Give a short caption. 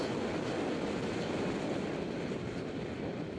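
TM300 two-stroke enduro motorcycle engine at speed, revving up and falling back again and again as the rider works the throttle and gears, with heavy wind noise over a helmet-mounted microphone.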